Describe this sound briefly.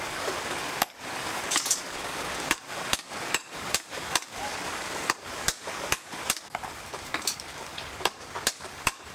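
Hammers striking red-hot car-axle steel on an anvil.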